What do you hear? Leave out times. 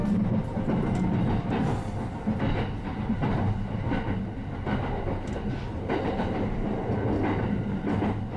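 Passenger train running, heard inside the car.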